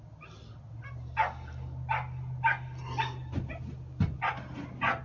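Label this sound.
puppy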